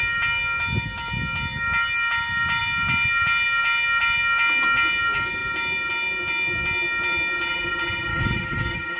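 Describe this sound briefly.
Railroad grade-crossing bell ringing in quick, even strokes while the last cars of a Union Pacific intermodal freight train rumble and clank past.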